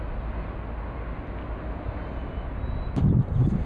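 Wind buffeting the microphone outdoors: a steady low rumble with hiss, then a sharp click about three seconds in followed by a few stronger gusts.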